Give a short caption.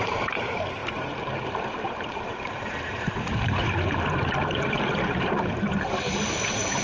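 Underwater sound of scuba diving: a steady hiss and low rumble.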